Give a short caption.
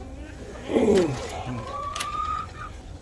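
Domestic hens calling and clucking, several short calls that rise and fall in pitch, with a few sharp clicks in between.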